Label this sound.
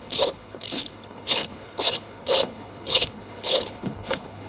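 ratchet wrench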